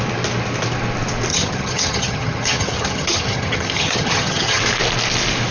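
Plastic trading-card pack wrapper being torn open and crinkled, with a run of sharp crackles that die away near the end.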